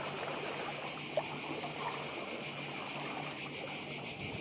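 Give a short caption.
Cicadas singing in a steady, high, continuous chorus, over small waves lapping and washing against the stones of a pebble shore now and then.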